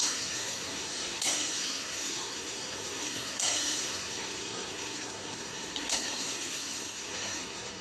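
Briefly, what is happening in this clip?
Chilli paneer sizzling in a hot non-stick wok as it is spooned out onto a plate.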